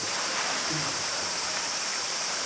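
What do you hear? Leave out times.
Steady, shrill chorus of summer cicadas, an even high hiss that doesn't change.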